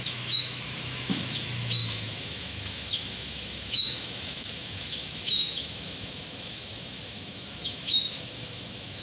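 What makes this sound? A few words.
bird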